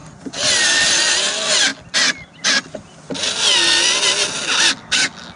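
Cordless screwdriver driving in the screws that fix a lawnmower's handle: two whirring runs of about a second and a half each, the motor's pitch dipping and recovering as it works, with a few short clicks between them.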